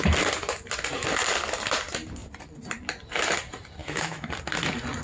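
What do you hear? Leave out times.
A plastic snack-pack wrapper of Pokémon honey cookies being opened and handled, crinkling.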